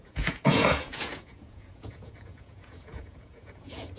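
Shoelace and sneaker fabric rustling as the lace is pulled through the shoe's eyelets, a few short rustles in the first second and a half, then faint handling noise.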